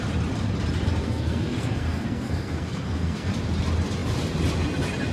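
Double-stack intermodal freight train rolling past close by: a steady low rumble of wheels on rail, with an occasional faint click from the wheels.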